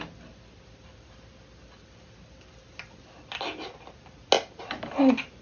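Handling noise from a plastic laptop charger brick and its cable being worked with yarn: a few sharp plastic clicks and short rustling scrapes, the loudest click a little past halfway.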